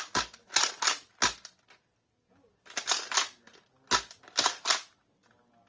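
Nerf Mega Cyclone Shock dart blaster being primed and fired repeatedly: a run of sharp plastic clacks in quick clusters, with a short pause about two seconds in.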